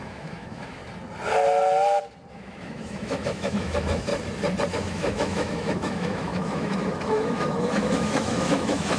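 Narrow-gauge steam locomotive giving a short blast on its steam whistle, several tones at once, about one and a half seconds in. After that the engine's exhaust beats and the clatter of wheels on rail grow steadily louder as it passes close with its carriages.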